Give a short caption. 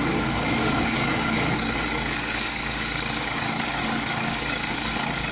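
Milling machine running.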